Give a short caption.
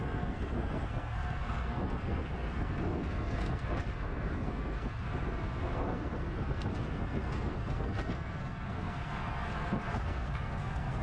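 Steady wind rushing over the microphone of a road cyclist riding at race speed.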